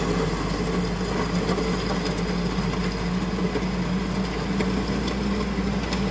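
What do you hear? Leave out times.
Kioti RX7320 tractor's diesel engine running as it moves over gravel with the loader bucket lowered.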